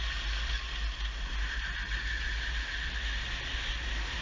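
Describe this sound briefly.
Racing kart engine running at speed, recorded from an onboard camera, its note shifting up and down in stretches with throttle through the corners. It sits under a heavy wind rumble on the microphone.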